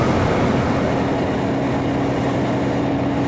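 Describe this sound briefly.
Steady road noise and engine hum heard from inside a moving vehicle.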